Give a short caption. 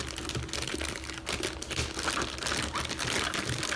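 Clear plastic packaging bag crinkling and rustling as hands unwrap a plastic toy piece.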